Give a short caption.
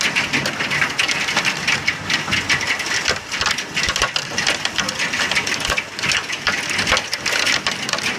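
A hailstorm with heavy rain: hailstones pelting down in a dense, steady rattle of countless small strikes over the hiss of the rain.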